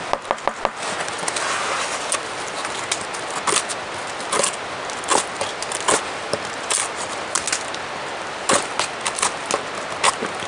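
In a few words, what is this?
knife on wood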